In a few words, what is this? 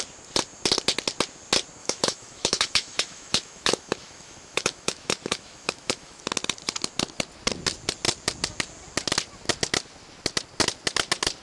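firecracker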